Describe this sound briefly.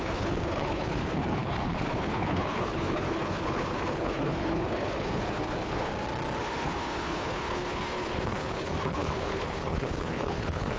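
Go-kart engine heard from on board the kart, its pitch rising and falling several times as the kart accelerates along the straights and slows into the corners, over a loud steady rushing noise.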